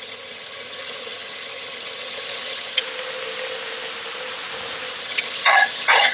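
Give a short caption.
Buttered bread frying in a nonstick pan.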